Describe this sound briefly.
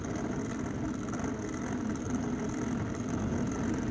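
Steady wind buffeting and rumble on a phone microphone while riding a mountain bike.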